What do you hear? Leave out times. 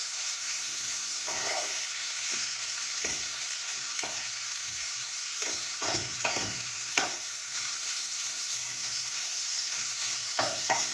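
Chopped vegetables and ground spices frying in oil in a non-stick kadai with a steady sizzle, stirred by a wooden spatula that knocks and scrapes against the pan in irregular taps.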